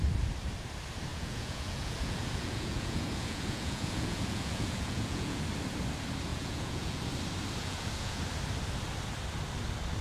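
Surf breaking on a stony beach, a steady rushing noise, with wind rumbling on the microphone.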